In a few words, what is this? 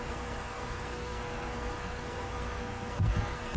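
clicks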